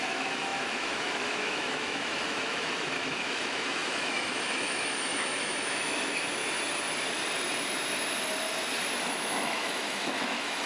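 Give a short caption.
Interior of a Moscow Metro 81-760/761 Oka subway car pulling out and picking up speed.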